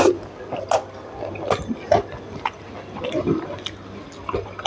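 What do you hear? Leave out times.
Close-miked mouth sounds of eating dal and rice by hand: wet chewing and smacking with small clicks throughout.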